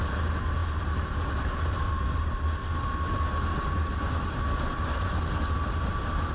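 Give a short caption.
Onboard sound of a rental racing kart at speed: its small engine running steadily under a heavy low rumble, with a faint engine whine that slowly rises and falls in pitch. The driver found this kart down on power.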